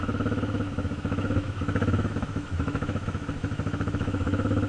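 Yamaha TT350's single-cylinder four-stroke dirt-bike engine running steadily at low speed, with an even firing beat and no hard revving.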